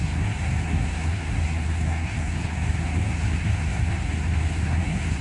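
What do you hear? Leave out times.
Diamond wire saw running steadily as it cuts through a stone block: a continuous low machine hum with a hiss above it.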